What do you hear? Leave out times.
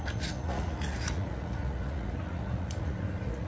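Small metallic clicks and scrapes of a 1963 Zippo lighter being handled as its insert is slid back into the case.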